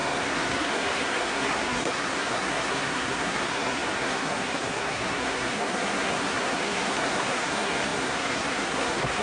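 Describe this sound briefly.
Tunnel car wash running: a steady rush of water spraying down from the wash arches onto a car, with a steady machine whine underneath.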